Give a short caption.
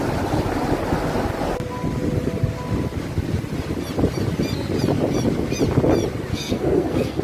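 Car driving along a seaside road, its running noise mixed with wind buffeting the microphone.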